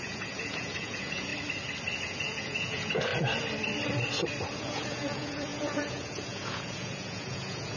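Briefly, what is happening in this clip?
Steady high-pitched chirring of insects in the surrounding vegetation.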